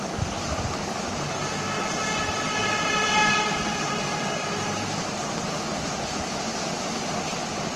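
Steady background noise, with a faint pitched tone that swells and fades about two and a half to three and a half seconds in.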